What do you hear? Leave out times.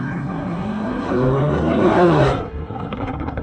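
Performance car engines revving in back-to-back clips. First a Toyota Supra mk4's straight-six revs up and down hard as it slides. After an abrupt cut, a Lamborghini Urus's twin-turbo V8 is revved repeatedly while standing.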